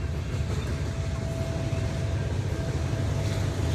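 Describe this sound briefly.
A long freight train's railcars rolling past with a loud, steady rumble.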